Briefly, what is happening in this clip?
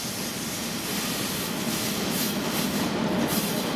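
Passenger train coming up and running past close by.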